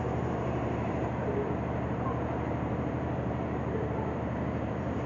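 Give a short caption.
Steady drone of a boat's engine running under way, with a constant low hum and water and wind noise, heard from on deck.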